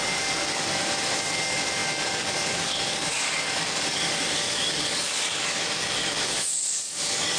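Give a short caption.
Steady whirring hiss of running machinery, with faint steady whines over it and three brief dips in the noise.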